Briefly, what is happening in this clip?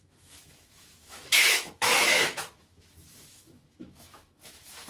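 Black bubble wrap and a white plastic sheet crinkling and rustling as they are folded and laid over a boxed item, in about a dozen short bursts with quieter gaps between them.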